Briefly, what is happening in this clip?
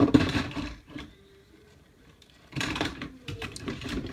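Hands rummaging through fluffy bedding and plastic tubes in a hamster cage.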